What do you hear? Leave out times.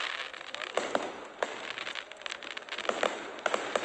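Aerial fireworks bursting: a dense crackle with many sharp pops and cracks scattered throughout.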